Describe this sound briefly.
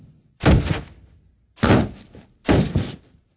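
A series of heavy percussive thuds, each ringing out briefly.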